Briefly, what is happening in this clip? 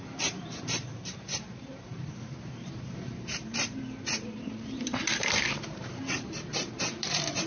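Aerosol can of black spray paint in use on a motorcycle exhaust joint.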